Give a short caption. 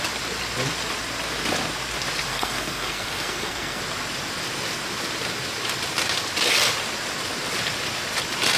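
Large palm fronds rustling and crackling as they are handled and laid on a thatched roof, with a handful of sharp knocks and cracks scattered through, over a steady outdoor hiss.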